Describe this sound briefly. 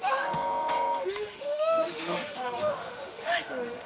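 Footballers shouting and calling to each other during play.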